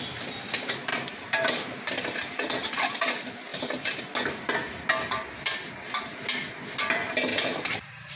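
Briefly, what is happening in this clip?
Steady background din.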